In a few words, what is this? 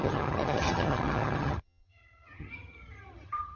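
cat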